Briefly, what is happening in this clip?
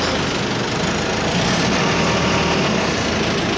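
Farm tractor's diesel engine running steadily while it drags a rear scraper blade through manure.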